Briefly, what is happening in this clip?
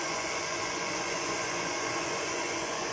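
Handheld hair dryer blowing steadily as it dries a dog's coat.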